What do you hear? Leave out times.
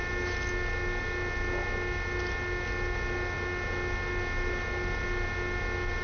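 Steady electrical hum: several held tones, low and high, running unchanged over a low rumble.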